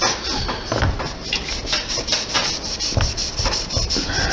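A cloth rag rubbing and wiping over the head of a vintage Singer Red Eye sewing machine, wiping off Gojo hand cleaner: an irregular run of short scrubbing strokes, with a few soft knocks of the machine being handled about a second in and again around three seconds in.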